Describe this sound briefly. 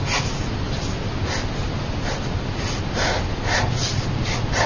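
Black fineliner pen drawing lines on watercolour paper: faint, short scratching strokes at irregular intervals.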